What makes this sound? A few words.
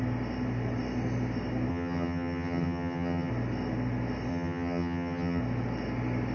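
machine hum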